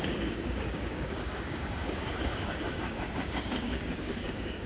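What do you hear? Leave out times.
Empty railroad flatcars of a freight train rolling past, the steel wheels clicking and rumbling steadily on the rails.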